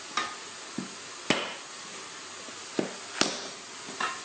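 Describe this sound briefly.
A series of sharp knocks and taps, about seven at irregular intervals, some with a short ring, over a steady background hiss.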